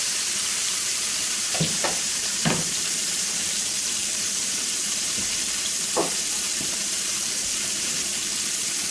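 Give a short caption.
Half-pound ground-beef burger patty frying in lard on an electric griddle: a steady, loud sizzle, broken now and then by a few light clicks.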